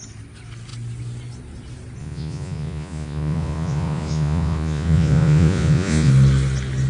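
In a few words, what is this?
vehicle engine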